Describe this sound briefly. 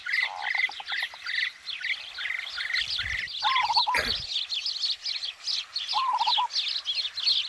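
Wild animal calls: a dense, fast run of high, falling chirps.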